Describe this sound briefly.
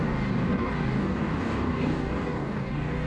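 Yamaha Ténéré 700 motorcycle's parallel-twin engine running while being ridden, its revs dipping and rising several times, over a steady rushing noise.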